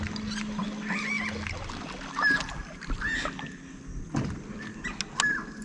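Kayak on a calm lake: a few soft knocks and water sounds from the boat, with scattered short animal calls around it. A low steady hum stops about one and a half seconds in.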